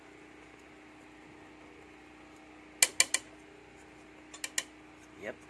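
Steady low hum with sharp plastic clicks as a pepper container is handled over a cooking pot: three quick clicks a little past halfway and two more shortly before the end.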